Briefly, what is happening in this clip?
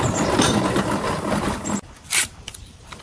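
A rooster crowing in the later part, with scattered knocks and clanks of metal parts being worked on a rusted woodworking machine.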